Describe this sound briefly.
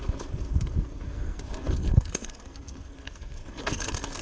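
Giant Talon 3 29er hardtail mountain bike rolling fast down a dirt singletrack: a continuous rumble of tyres on dirt, with the bike rattling and knocking over roots and rocks throughout.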